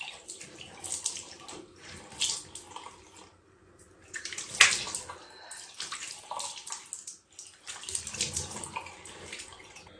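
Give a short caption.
Water running from a tap, with repeated splashing as hands scoop it over the face, arms and head during wudu, the Islamic ritual washing before prayer.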